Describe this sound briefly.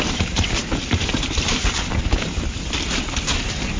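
Mountain bike descending a wet dirt forest trail at speed, heard from a chest-mounted camera: a steady rumble of tyres and suspension over the rough ground, with frequent rattles and knocks from the bike.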